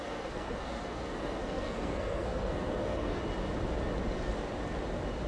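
Steady low rumble and hiss of a RORO cargo ship's engines as the ship moves off close by, growing a little louder about one and a half seconds in.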